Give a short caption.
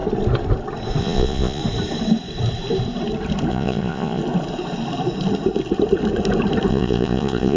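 Underwater water noise on a scuba diver's camera.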